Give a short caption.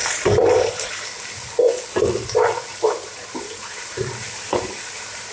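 Wooden spatula stirring and scraping sliced onions, ginger-garlic paste and green chillies frying in oil in a large non-stick pot.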